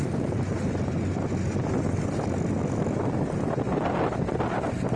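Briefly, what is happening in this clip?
Small motorboat underway at speed: the engine running steadily under heavy wind on the microphone and water splashing off the hull.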